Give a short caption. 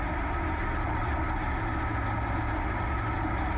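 Dirt Super Late Model race car's V8 engine running steadily at an even engine speed, heard from on board the car.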